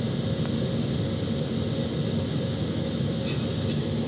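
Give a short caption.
Cabin noise inside an Airbus A320-family airliner climbing after takeoff: a loud, steady roar of the jet engines and airflow with a constant low hum, and a few faint ticks.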